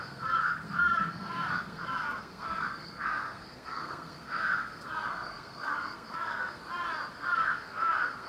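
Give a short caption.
Garden ambience.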